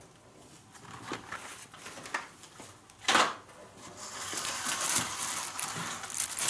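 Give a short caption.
Fireworks packaging and cardboard carton being handled.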